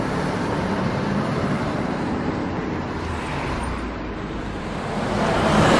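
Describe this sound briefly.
Road traffic: a steady hum of cars on a city street.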